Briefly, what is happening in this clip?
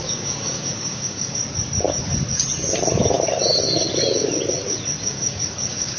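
Insects trilling steadily, a fast even high-pitched pulsing.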